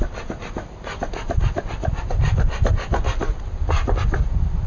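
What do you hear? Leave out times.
Wooden beehive parts scraping and rubbing against each other as a feeder is worked out of a hive box: a quick run of small scrapes and knocks.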